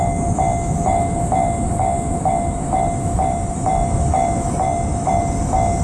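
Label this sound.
train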